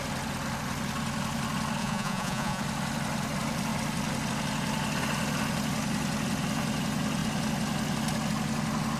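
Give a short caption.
Chevrolet 6.2 L LT4 supercharged V8 idling steadily.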